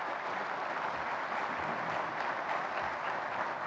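Audience applauding: a steady, dense clapping.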